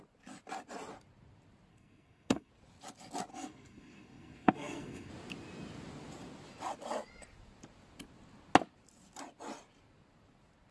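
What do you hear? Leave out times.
Chinese cleaver-style kitchen knife cutting raw chicken into pieces on a wooden cutting board. There are about five sharp knocks of the blade on the board, between short runs of rasping, sawing strokes through skin and meat.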